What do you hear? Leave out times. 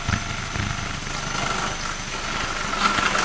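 Ultrasonic vibrating sieve running.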